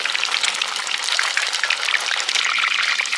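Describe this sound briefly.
A whole chicken deep-frying in hot oil in a cast-iron pot: a dense, steady sizzle with fine crackling that starts suddenly as the chicken goes into the oil.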